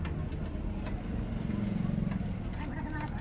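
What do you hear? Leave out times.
Scattered sharp metal clinks and taps of tools on a truck's rear axle hub and brake drum, over a steady low rumble of passing traffic and background voices.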